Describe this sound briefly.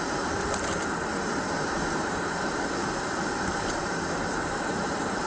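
Steady noise of a running car with its ventilation fan blowing, heard inside the car.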